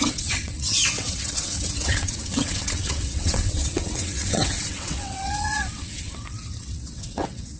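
Rhesus macaques making short calls in quick, scattered bursts, with a few arched, whistle-like calls around five and a half seconds in.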